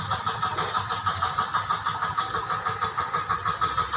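An engine running steadily with an even, rapid throb.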